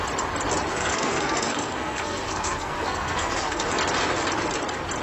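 Model concrete mixer running: its small motor and gear drive turn the drum with a steady, dense, gritty rattle.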